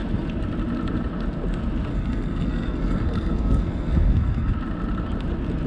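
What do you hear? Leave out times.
Wind buffeting the microphone on a moving bicycle, with a steady low rumble of tyres rolling on an asphalt trail.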